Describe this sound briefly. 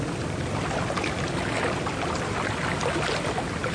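A container ship passing close by: a steady low engine drone under the rushing and splashing of its bow wave.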